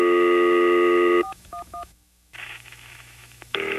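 Telephone line sounds: a steady tone for just over a second, then three short touch-tone beeps as digits are dialed. A faint line hiss follows, and a second loud steady tone starts near the end.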